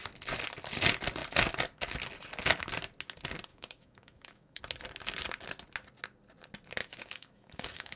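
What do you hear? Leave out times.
Plastic ice cream bar wrapper crinkled and torn open by hand, in bursts of crinkling with short pauses between them.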